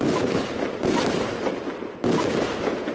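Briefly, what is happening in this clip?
Sturmblitz firework cake firing shot after shot.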